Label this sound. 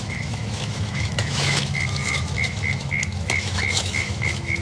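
cricket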